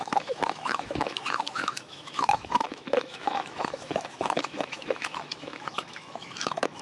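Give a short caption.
Red slate bars being bitten and chewed by mouthfuls: a dense, irregular run of sharp crunches and crackles with wet mouth sounds.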